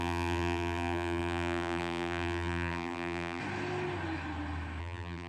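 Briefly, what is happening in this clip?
Fire department ladder truck setting off on an emergency run.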